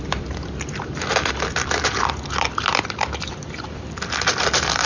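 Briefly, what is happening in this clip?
A corgi crunching dry kibble from a stainless-steel bowl, in runs of quick crunches with short pauses between.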